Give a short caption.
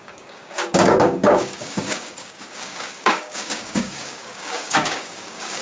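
Polystyrene foam packing end caps and a plastic dust bag being handled as a PC case is unpacked.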